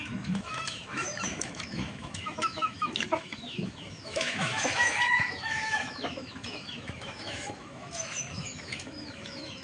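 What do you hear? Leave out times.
Chickens clucking.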